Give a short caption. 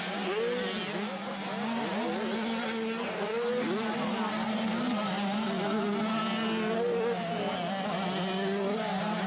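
Several 85 cc two-stroke motocross bikes racing, their engines revving up and down with repeated rising and falling whines over a steady drone.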